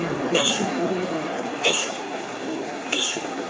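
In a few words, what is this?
bird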